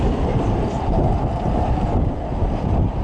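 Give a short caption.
Wind buffeting the microphone of a camera riding in a seat of a giant tower chain-swing ride as it circles: a loud, gusty low rumble.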